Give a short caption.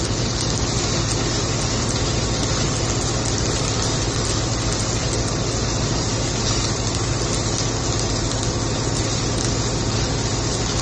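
Chopped onion and corn kernels sizzling steadily in ghee in a nonstick pan while being stirred with a silicone spatula, over a steady low hum.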